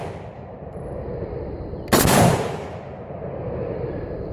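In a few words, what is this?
rifle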